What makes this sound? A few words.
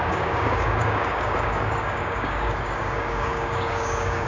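bird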